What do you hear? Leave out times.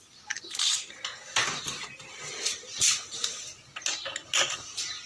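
Irregular clicks, taps and light rustling from hands handling wires and a mains plug at a workbench, with a sharper knock now and then.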